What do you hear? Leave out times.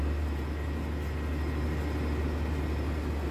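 Truck engine running under way, heard from inside the cab.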